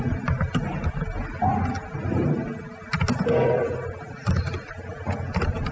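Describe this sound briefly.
Typing on a computer keyboard: irregular runs of keystroke clicks, with a faint steady hum beneath.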